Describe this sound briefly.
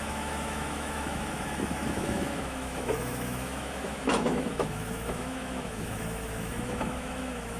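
Diesel engine of a 2008 JCB Midi CX compact backhoe loader running while the machine is driven, its note stepping up and down, with a few sharp knocks along the way.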